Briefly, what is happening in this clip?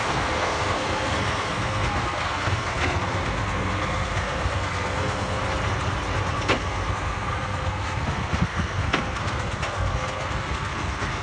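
Case IH and New Holland tractors' diesel engines running steadily under load as they pull New Holland large square balers through corn stalks, with the balers' machinery running.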